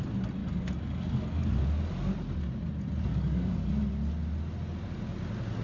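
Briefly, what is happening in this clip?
Jeepney's diesel engine running, heard from inside the open cab while under way.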